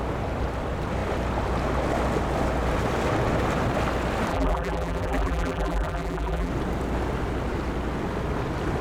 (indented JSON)
{
  "title": "萊萊地質區, Gongliao District - waves",
  "date": "2014-07-29 18:19:00",
  "description": "Rocks and waves\nZoom H6 MS+ Rode NT4",
  "latitude": "25.00",
  "longitude": "121.99",
  "timezone": "Asia/Taipei"
}